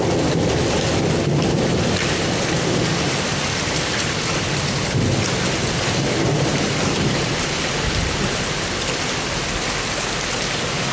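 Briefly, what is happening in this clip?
Steady rain falling through the whole stretch.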